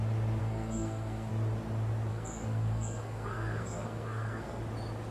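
Paradise flycatcher giving short, harsh, rasping calls, about three in the second half, with faint short high chirps between them.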